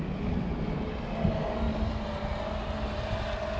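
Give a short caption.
Electric RC speedboat on 12S batteries running out on the water.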